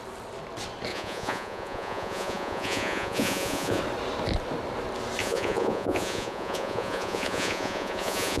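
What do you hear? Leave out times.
Metal hand plane being worked along the side of a dovetailed wooden drawer, a steady scraping of the sole and blade on the wood with occasional sharp knocks. The drawer side is being trimmed to fit its opening.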